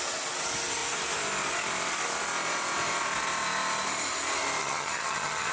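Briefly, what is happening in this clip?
Handheld angle buffer running steadily, its buffing wheel pressed against an aluminum truck rim: a continuous motor whine, wavering slightly in pitch, over the hiss of the pad rubbing the metal.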